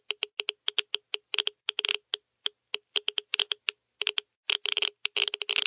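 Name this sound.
clicks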